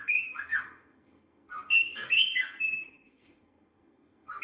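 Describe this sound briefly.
Male cockatiel singing: phrases of rapid, repeated whistled notes, separated by short pauses.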